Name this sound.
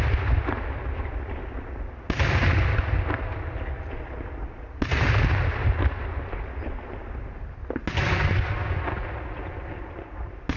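fireworks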